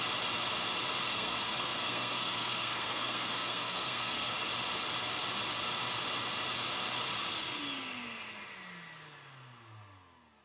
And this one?
Sound effects > Other mechanisms, engines, machines
A blender with a mechanical noise, vibrations, and buzzing, its blades spinning rapidly powered by the motor.